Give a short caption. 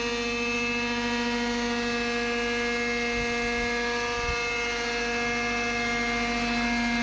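Hirobo Falcon 555 model helicopter hovering, its OS Max 45 FSR two-stroke glow engine running steadily on methanol fuel with no nitro. Its buzzing note wavers slightly in pitch as the helicopter holds and turns low over the ground.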